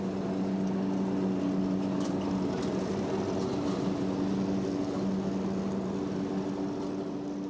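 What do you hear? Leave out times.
John Deere Z335E zero-turn mower's air-cooled V-twin engine running steadily as the mower cuts grass, a steady hum over the engine noise.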